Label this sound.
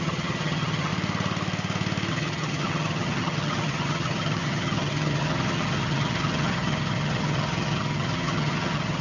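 small engine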